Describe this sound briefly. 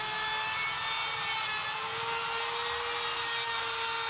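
Electric router running steadily while cutting a V-groove into an aluminium composite panel: a steady high motor whine whose pitch wavers and dips slightly now and then as the bit takes load.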